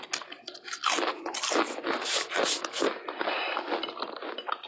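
Crunching of barbecue potato chips being eaten close to a clip-on microphone, in irregular crisp crackles and bites.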